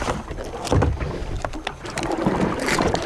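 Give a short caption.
Irregular knocks, clatter and rustling as gear is handled on a fiberglass boat deck: a deck hatch lid is opened and a bag is handled.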